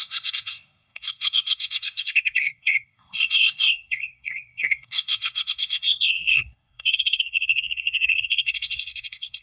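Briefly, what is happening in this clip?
Cucak ijo (green leafbird) singing loudly in repeated phrases: rapid buzzy trills alternating with steady, high whistled notes, each phrase broken by a brief pause.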